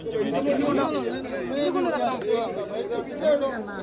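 Several men talking over one another in a close crowd: overlapping chatter with no single clear voice.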